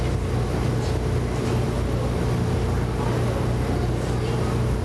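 Steady low drone of an engine or machinery running without change.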